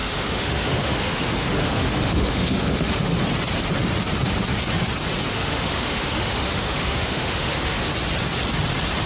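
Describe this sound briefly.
Steady rain with low rumbles of thunder.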